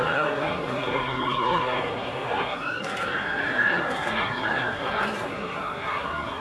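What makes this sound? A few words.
siren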